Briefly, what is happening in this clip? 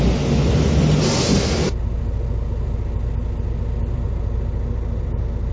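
Steady low rumble of a shuttle bus's engine and road noise heard from inside the cabin.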